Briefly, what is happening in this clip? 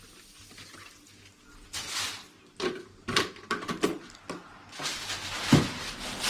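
Water poured into a plastic tub of food scraps in a few separate gushes.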